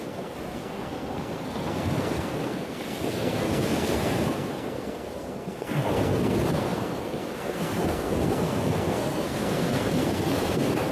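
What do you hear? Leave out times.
Ocean surf.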